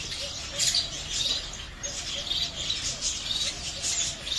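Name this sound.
pigeon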